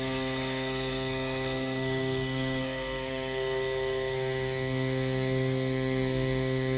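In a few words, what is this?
milling machine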